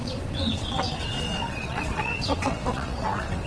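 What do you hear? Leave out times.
Chickens (a gamefowl rooster and hens) clucking softly while pecking feed, with quick pecking clicks and a few high thin whistled chirps, over a steady low rumble.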